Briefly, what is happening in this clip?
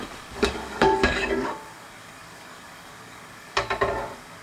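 Crisp pancetta being picked out of a cast-iron skillet: a metal utensil clinks and scrapes against the pan about a dozen times, some strikes ringing briefly, over a steady sizzle of the rendered fat.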